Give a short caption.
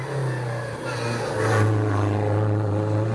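Lancia Delta HF Integrale Evoluzione rally car's turbocharged four-cylinder engine revving hard, its pitch climbing and dropping through gear changes as it accelerates and brakes through hairpin bends.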